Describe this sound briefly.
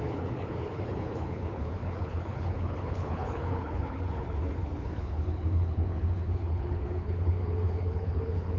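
MTR M-train electric multiple unit accelerating away from a station, heard from inside the car: the traction motors whine in several tones that rise steadily in pitch.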